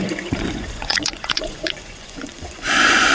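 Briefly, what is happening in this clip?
Scuba diver breathing through a regulator underwater.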